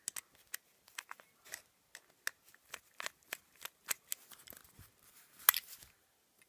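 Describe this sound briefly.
Screwdriver working the small slotted screw out of the brass body of an antique Miller keyless padlock.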